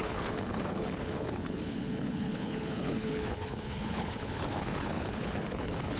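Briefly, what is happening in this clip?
1999 Yamaha YZF-R6 race bike's 600 cc inline-four running hard at high revs, heard onboard, its note changing pitch a couple of times with throttle and gear changes. Wind buffets the microphone throughout.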